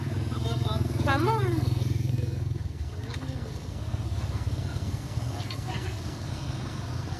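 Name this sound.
traffic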